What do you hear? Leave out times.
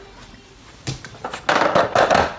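Hard plastic pieces of a dog puzzle toy clattering and clicking in irregular bursts of knocks as a dog pushes at the sliders and covers.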